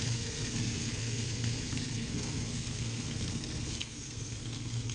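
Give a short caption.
Breaded zander fillets sizzling in a hot frying pan: a steady hiss with fine crackles, over a steady low hum.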